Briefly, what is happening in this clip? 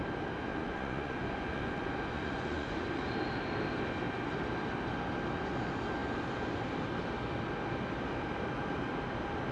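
Jet airliner engines running steadily: a constant rumble with a steady whine over it, neither rising nor falling.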